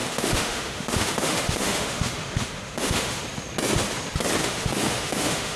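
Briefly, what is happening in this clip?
Aerial fireworks shells bursting in rapid succession.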